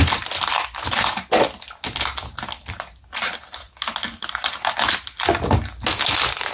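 Clear plastic shrink wrap crinkling and rustling as it is cut with scissors and pulled off a new 6x6 speedcube, with a lull about two and a half to three and a half seconds in.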